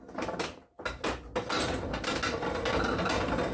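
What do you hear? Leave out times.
Hand-cranked barrel-reaming rig at work: the reamer cutting and scraping the steel of a flintlock rifle barrel's bore, a rough, fast-ticking mechanical grind.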